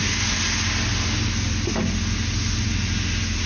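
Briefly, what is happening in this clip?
Steady hum and hiss of running automated assembly machinery.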